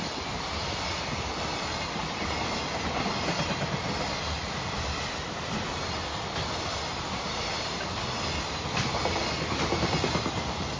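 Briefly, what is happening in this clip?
A JR Freight EF66 electric locomotive and its long train of container wagons passing through a station.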